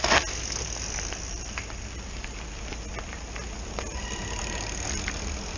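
Mountain bike rolling downhill on a dirt and gravel trail: a steady rumble of tyres and wind with small clicks and rattles, a brief loud rush near the start, and a steady whine from about three and a half seconds in.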